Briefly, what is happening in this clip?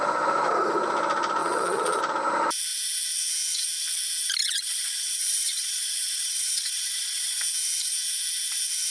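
Milling machine running with a steady whine of several tones while a centre drill cuts bolt holes in a cast iron cover.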